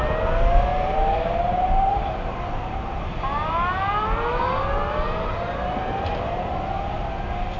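Tsunami warning siren sounding in repeated rising sweeps, each about a second or so long, overlapping one another as they echo and layer, over a faint low rushing background.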